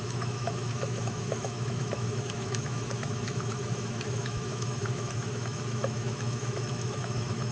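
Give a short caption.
Electric mixer running steadily, whipping egg whites with salt and sugar.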